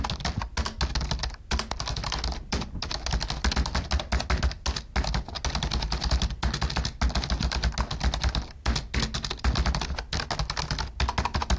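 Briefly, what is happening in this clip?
Computer keyboard typing fast and without letup, a rapid run of key clicks with only brief pauses.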